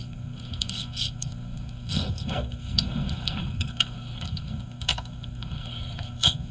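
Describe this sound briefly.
Paintball marker parts being handled and fitted together by hand: light clicks and scrapes.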